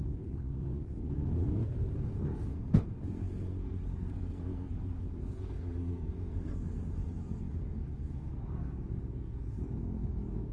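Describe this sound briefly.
Kawasaki Ninja ZX-9R's inline-four engine running on the move.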